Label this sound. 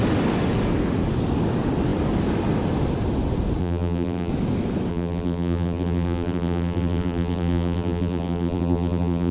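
ocean surf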